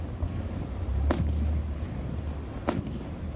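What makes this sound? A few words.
fireworks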